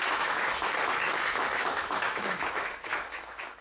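Audience applauding, a dense patter of many hands clapping that fades over the last second or so and then cuts off abruptly.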